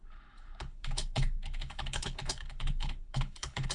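Computer keyboard typing: a quick, uneven run of keystroke clicks starting about a second in, after a short pause.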